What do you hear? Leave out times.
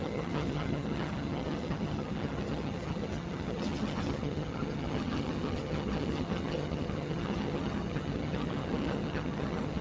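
Container freight train hauled by a Korail Hyundai Rotem–Toshiba electric locomotive passing close by. A high tone falls in pitch as the locomotive goes by.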